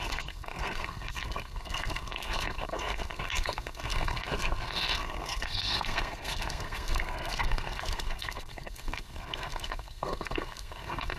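Wind buffeting the action camera's microphone, with many irregular sharp clicks and rustles as a camera on a small tripod is handled and lifted off the ice.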